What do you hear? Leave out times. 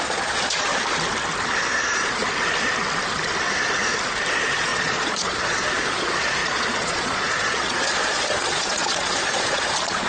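Shallow creek water running steadily while a plastic gold pan is swirled and dipped in it, the water washing and sloshing over the pan's rim.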